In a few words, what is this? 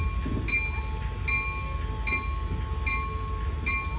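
train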